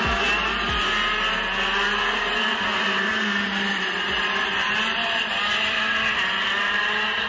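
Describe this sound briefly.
Several racing kart engines running hard, their pitch rising and falling as the karts accelerate and slow through the corners.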